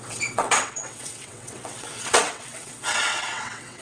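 A door being shut in a small room, with a sharp latch click about two and a half seconds in, after a few lighter knocks. A brief rustle follows just after.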